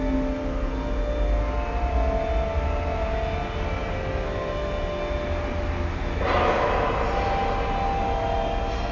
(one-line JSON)
{"title": "Avenue Gabriel Péri, Saint-Ouen, France - Église Notre-Dame du Rosaire", "date": "2019-01-25 09:10:00", "description": "An early morning meditation in the Église Notre-Dame du Rosaire, St Denis. I couldn't help but get distracted by the shifting intelligibility of voices moving in this vast, reverberant space (spaced pair of Sennheiser 8020s with SD MixPre6).", "latitude": "48.91", "longitude": "2.33", "altitude": "35", "timezone": "GMT+1"}